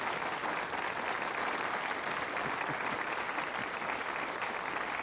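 Studio audience applauding, many hands clapping steadily, easing off slightly near the end.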